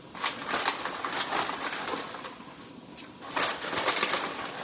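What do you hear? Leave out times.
Pans bubbling on the stove: red mullet simmering under a lid and a pot of pasta water at the boil.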